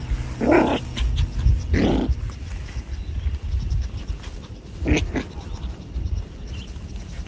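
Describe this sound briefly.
Poodle puppy making three short, faint sounds.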